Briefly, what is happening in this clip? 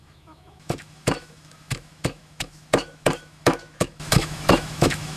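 Wooden pestle pounding garlic into a green young-tamarind paste in a clay mortar.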